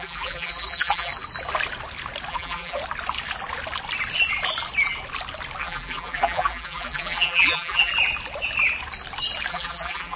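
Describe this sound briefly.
Steady trickling water.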